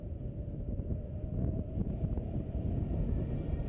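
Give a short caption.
Wind rushing over the microphone of a camera carried by a gliding eagle: a loud, steady low roar with buffeting, and a faint wavering hum above it.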